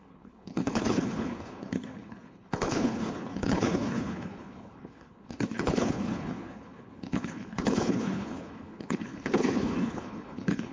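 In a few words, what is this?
firework cake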